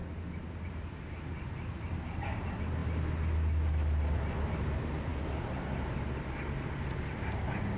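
Low engine-like rumble of a vehicle passing nearby, swelling to its loudest about halfway through and then fading. A few faint high clicks come near the end.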